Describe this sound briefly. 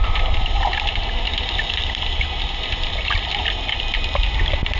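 Underwater sound picked up by a camera: irregular sharp clicks and crackles over a steady hiss.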